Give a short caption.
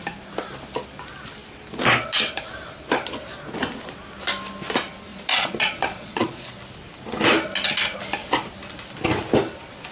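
Steel tyre levers clinking and scraping against a spoked chrome motorcycle wheel rim while the front tyre's bead is levered over the rim by hand. Irregular metallic knocks, some ringing briefly.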